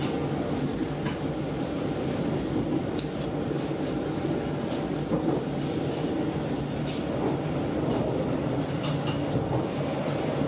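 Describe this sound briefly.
S-Bahn electric train running on the rails, heard from inside the car.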